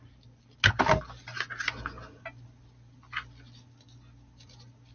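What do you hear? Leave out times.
Crumpled green crinkled ribbon handled and pressed onto a faux pumpkin.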